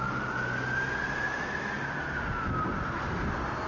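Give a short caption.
Fire engine siren on a slow wail.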